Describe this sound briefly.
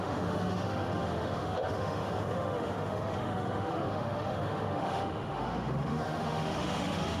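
Diesel engines of heavy vehicles running.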